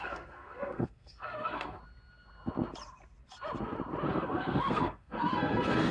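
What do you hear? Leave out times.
Traxxas Summit RC truck's electric motor and geared drivetrain whining, the pitch rising and falling with each burst of throttle as it crawls over rocks, with short pauses between bursts.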